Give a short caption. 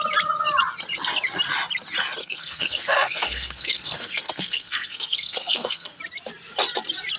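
Grey francolin chicks and an adult moving and pecking about a basin of grit: many small taps and scrapes, with a few short bird calls.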